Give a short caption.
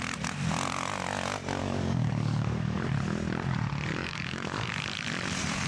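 Off-road racing motorcycles (enduro/motocross dirt bikes) running past on the course, their engines revving up and down.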